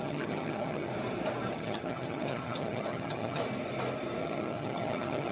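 Steady running noise of workshop machinery, dotted with irregular sharp metallic clicks and taps about once or twice a second.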